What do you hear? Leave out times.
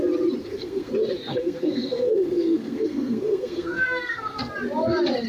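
Domestic pigeons cooing faintly, a run of low throaty coos one after another.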